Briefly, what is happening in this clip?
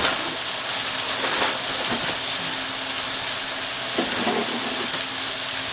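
Chopped onion, garlic and ginger sizzling steadily as they fry in a little oil in a nonstick pan.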